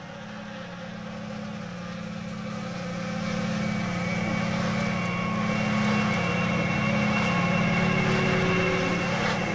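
A low droning tone that pulses about once a second and swells steadily louder, with fainter high sustained tones above it: ominous sound-design drone in a film score.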